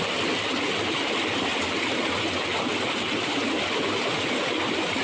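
Steady rush of a small mountain stream running fast over rocks, mixed with the spray of water jetting from a leaking joint in a PVC pipe above it.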